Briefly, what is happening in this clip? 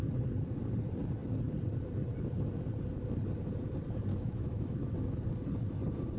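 Airliner cabin noise during takeoff: a steady, loud low rumble of the engines at takeoff power as the plane runs down the runway and climbs away.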